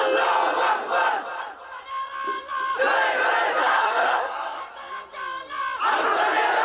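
A large crowd of men shouting together in unison, three loud shouts each about a second and a half long, with short quieter gaps between them: a call-and-response chant from an audience.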